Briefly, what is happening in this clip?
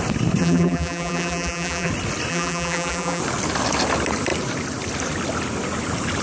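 Outdoor ambience.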